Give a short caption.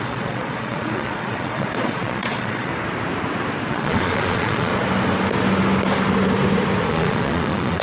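Windmill softball pitches.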